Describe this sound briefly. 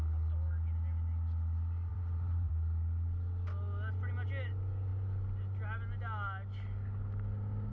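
Dodge pickup's Cummins diesel engine heard from inside the cab while driving, a steady low drone.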